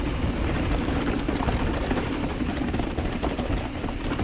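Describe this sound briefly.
Specialized Status mountain bike descending a rocky dirt trail: steady, loud rolling noise from the tyres on gravel and stones, broken by frequent knocks and rattles as the bike hits rocks and roots.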